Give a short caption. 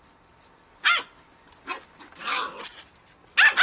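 Eight-week-old Goldendoodle puppy barking.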